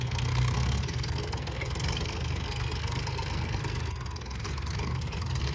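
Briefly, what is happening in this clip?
Two diesel tractor engines, an Eicher 557 and a Sonalika 750, straining at full throttle as the tractors pull against each other in a chained tug-of-war.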